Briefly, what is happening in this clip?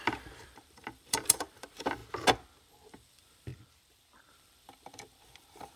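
Screwdriver work on the plastic case of a fence charger: irregular clicks, taps and scraping as a small screw is started and turned.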